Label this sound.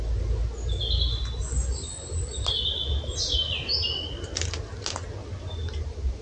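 bird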